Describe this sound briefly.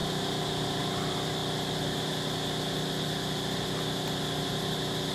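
Steady, unchanging hum made of several held low tones, like a distant idling engine, with an even high-pitched drone over it.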